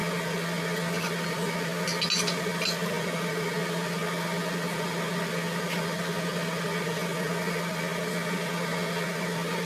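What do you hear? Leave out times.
Steady low machine hum over a faint hiss.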